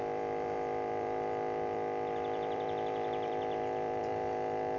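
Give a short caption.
A steady hum made of several held tones, unchanging throughout.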